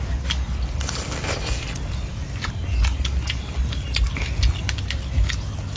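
Eating sounds: chewing, and scattered light clicks of a bamboo stick scooping omelet out of a bamboo tube, over a low rumble.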